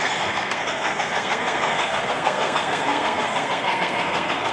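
Model steam locomotive running along a layout track, with a steady chuffing in a quick, even rhythm over the constant noise of a busy exhibition hall.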